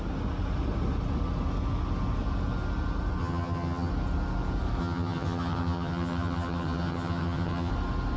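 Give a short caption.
A train running steadily at the station platform.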